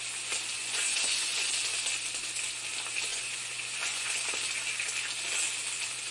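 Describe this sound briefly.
Food sizzling and frying in a hot pan: a steady crackling hiss with scattered louder pops.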